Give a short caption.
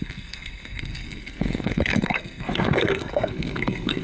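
Water noise picked up by an underwater camera.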